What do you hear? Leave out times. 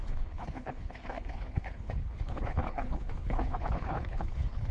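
Mountain bike descending a rough dirt trail at speed: wind buffeting the action-camera microphone, with the tyres on dirt and the bike's chain and frame rattling over bumps in a rapid run of clicks and knocks.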